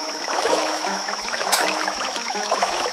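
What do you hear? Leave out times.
Double-bladed kayak paddle stroking through calm river water, dipping on alternate sides.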